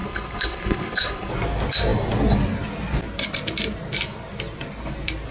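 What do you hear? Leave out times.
Sharp metallic clicks and taps from the small brass striker parts of a bicycle bell and its steel dome as they are handled and fitted with pliers and fingers. There are a handful of separate clicks.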